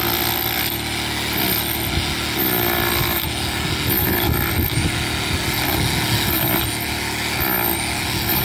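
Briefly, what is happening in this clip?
Portable generator running steadily while an electric hammer drill hammers at the fallen masonry wall in repeated spells of rapid knocking.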